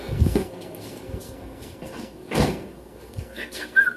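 A few soft thuds and handling noises, then a person starts whistling a tune near the end, with a sharp knock just before the end.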